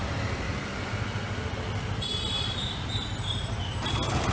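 Street traffic: the engines of passing vehicles, among them a city bus, run in a steady low rumble. A high-pitched squeal comes in about two seconds in and lasts over a second, and the noise swells near the end as the bus passes close.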